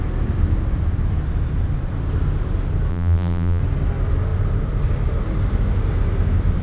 頭重里, Zhudong Township - In the square
In the square of the station, Construction sound, Traffic sound
Zhudong Township, Hsinchu County, Taiwan